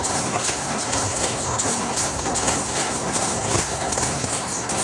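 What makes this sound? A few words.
loom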